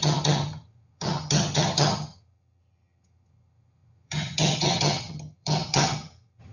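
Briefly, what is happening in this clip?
Small hammer tapping a steel pin punch to drive the tiny fixing pins of metal nameplates into a cast-aluminium tool housing. The tapping comes in about seven quick runs of rapid light blows, with short pauses between runs.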